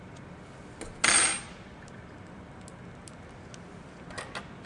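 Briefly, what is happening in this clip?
Fine metal dissecting scissors and forceps snipping and clicking as a crayfish's carapace is cut away: a few short, sharp snips spread out.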